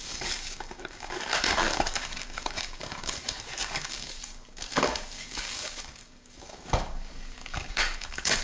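Clear plastic shrink-wrap crinkling in irregular bursts as it is crumpled by hand, with a few sharp clicks and taps in the last few seconds as card packs and a cardboard box are handled.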